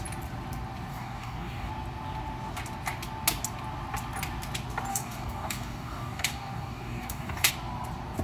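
A dog's collar and leash hardware jingling in short, light clinks as the dog moves and rises up against a counter, the sharpest clinks about three seconds in and near the end, over a steady low hum.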